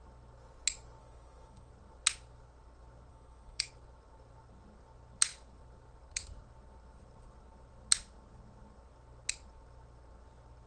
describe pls
Sound effects > Objects / House appliances
A spinbrush electric toothbrush turning on and off. Not working.